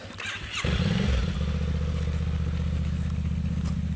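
KTM motorcycle being bump-started in second gear on gravel: the engine catches about a second in, revs briefly and then runs steadily. The push start gets the bike going despite a flat battery.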